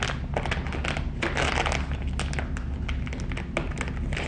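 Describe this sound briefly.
Plastic packaging of disposable face masks crinkling and crackling in repeated bursts as it is handled and opened, over a steady low hum.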